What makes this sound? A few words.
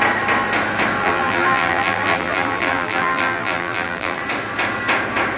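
knocking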